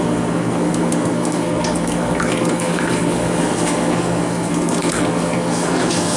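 Orange halves squeezed by hand over a plastic bowl: juice dripping and spattering in small, irregular drips and squishes. A steady low hum runs underneath.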